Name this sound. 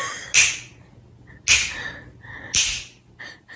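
clicks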